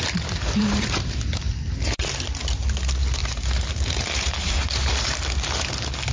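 Dry fallen leaves crackling and rustling, again and again, as hands and a knife push through the leaf litter to dig out a mushroom, over a low rumble.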